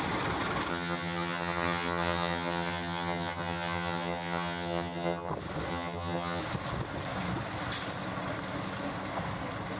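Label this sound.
vehicle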